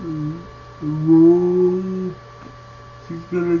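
A man's voice giving a short closed-mouth "mm", then a held, level hum of a little over a second, over a faint steady electrical hum; he starts to speak near the end.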